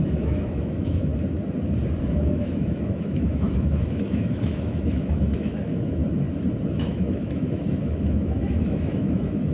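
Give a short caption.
BKM-60102 tram running along its rails: a steady rumble of wheels and running gear, with a few sharp clicks.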